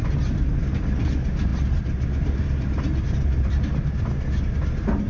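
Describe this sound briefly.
Truck driving over rough harvested corn-field ground: a steady low engine rumble with constant rattling and knocking from the body as it bounces along.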